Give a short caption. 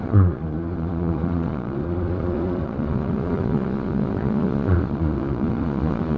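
2019 VW Golf R's turbocharged 2.0-litre four-cylinder engine pulling hard, its pitch rising again and again as it revs up through the gears.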